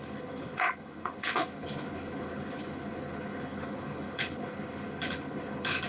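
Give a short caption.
Kitchen knife chopping on a wooden cutting board, trimming garlic cloves.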